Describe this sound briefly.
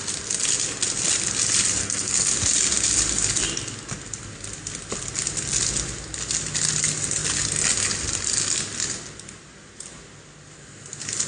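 Clear plastic bags crinkling and rustling as they are handled, in uneven bursts with short lulls.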